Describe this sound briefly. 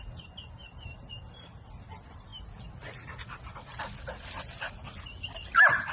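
Golden retriever whimpering and yipping.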